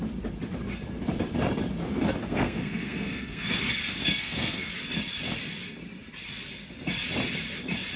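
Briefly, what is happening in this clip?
An LNER InterCity 225's Mark 4 coaches rolling slowly past on their wheels, with a low rumble and irregular clunks and knocks from the wheels on the rails.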